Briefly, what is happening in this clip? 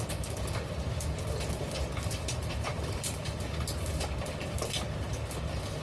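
Rain falling on wet brick paving and garden foliage: a soft steady hiss with individual drops landing as irregular sharp taps.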